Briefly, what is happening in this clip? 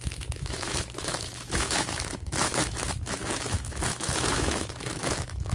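Bubble wrap and clear plastic packaging crinkling in quick, irregular crackles as hands unwrap a bottle.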